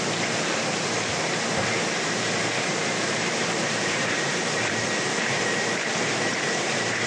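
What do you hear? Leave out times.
Buckle-plate paper folding machine running steadily, rollers and delivery belt carrying folded sheets.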